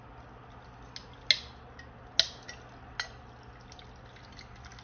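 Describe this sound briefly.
Coffee poured from a glass carafe over ice in a tall glass, a faint liquid trickle under a steady low hum. The ice cubes give a few sharp cracks and clinks against the glass.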